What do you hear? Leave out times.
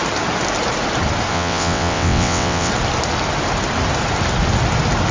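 Steady rain falling: an even, unbroken hiss of many drops.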